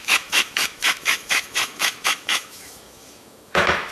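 Salt being dispensed over a dish of raw chicken pieces in about eleven quick strokes, roughly four a second, stopping near three seconds in. One sharp knock just before the end.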